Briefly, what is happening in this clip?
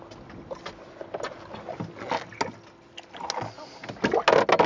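Handling noises on a small fishing boat.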